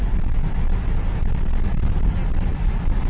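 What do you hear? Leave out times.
Cabin noise of a car driving at highway speed: a loud, steady low rumble of road and engine noise inside the car.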